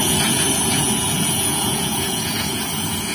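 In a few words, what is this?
freight train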